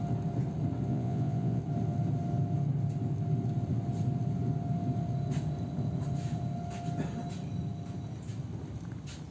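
Running noise of an Ivolga electric commuter train heard from inside as it slows into a station: a steady low rumble with a high whine held until about eight seconds in, a few sharp clicks of the wheels over rail joints, and the noise dropping away toward the end as the train brakes.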